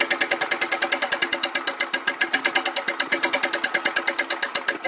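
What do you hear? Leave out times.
1959 Gravely Model L's single-cylinder engine running with an even, rapid exhaust beat.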